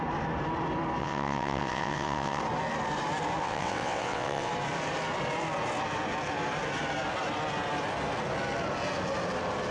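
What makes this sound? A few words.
powerboat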